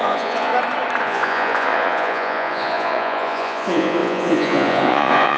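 Sepak takraw play in a large hall: the hollow knock of the woven ball being kicked, over spectators' chatter. The crowd noise swells with shouting voices about three and a half seconds in.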